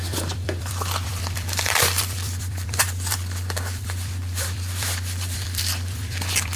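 Handling of a camera battery and its fabric pouch: one sharp, loud snap about two seconds in, a small click a second later and a few faint clicks near the end, over a steady low hum.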